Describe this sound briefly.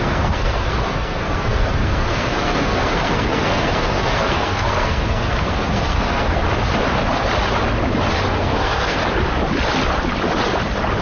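Lake water sloshing and splashing around a person wading out through the shallows.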